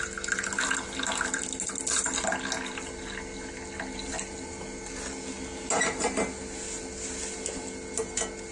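Hot tea poured in a thin stream from a metal saucepan into a ceramic cup, splashing for about three seconds. About five and a half seconds in, a short, loud metal clatter as the saucepan is set down on the gas stove.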